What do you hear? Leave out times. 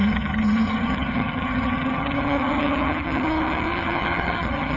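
Kawasaki ZX-12R's inline-four engine at speed, heard from on the bike over wind rush.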